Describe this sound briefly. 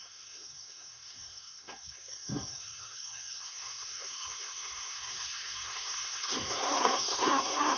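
Sliced onions sizzling in ghee in an aluminium pot, the sizzle growing steadily louder.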